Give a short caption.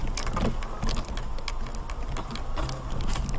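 Mobility scooter driving over grass: its electric motor hums steadily, with frequent irregular clicks and knocks as it rattles over the uneven ground.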